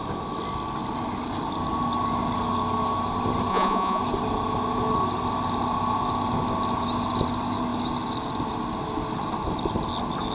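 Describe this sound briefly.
Hitachi EX200LC hydraulic excavator's diesel engine running steadily under load while it digs and spreads earth.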